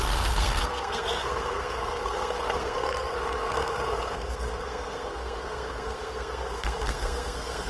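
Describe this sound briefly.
Road bike riding along, with steady wind rumble on the bike-mounted camera's microphone and a thin steady hum.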